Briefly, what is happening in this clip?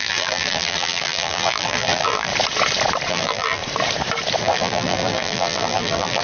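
A pot of stew bubbling over a wood fire, with a few metal clinks of a spoon against the pot.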